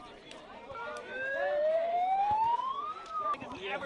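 A siren wail: one smooth rising tone that climbs for about two seconds, dips slightly and then cuts off, over crowd chatter.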